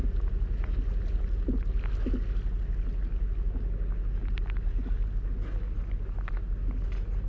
Kanaleneiland Utrecht, The Netherlands - hydro + ambience
hydrophones & stereo microphone